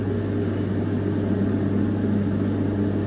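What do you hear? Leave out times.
A steady low buzzing hum with a noisy haze, unbroken and even in level, as a phone receives an incoming call.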